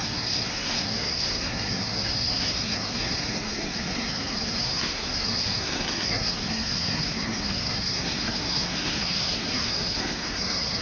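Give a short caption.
Crickets chirping in a steady run of short, evenly repeated high-pitched pulses, over a faint low steady hum.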